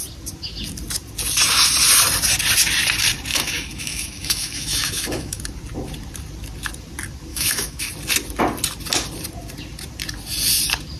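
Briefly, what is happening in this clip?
Origami paper being folded and creased by hand on a tabletop: faint intermittent rustling and crinkling as the sheet is lifted and laid over, with fingers sliding along the folds and a few sharp clicks as creases are pressed down.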